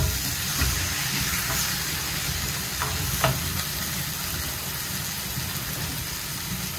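Potatoes and spices sizzling as they pan-fry in a metal pan, with a steady hiss throughout. A wooden spatula and spoon stir them, knocking against the pan a few times in the first half.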